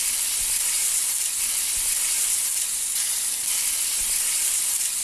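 Food sizzling on a hot griddle: a steady sizzle with a few louder pops, starting abruptly.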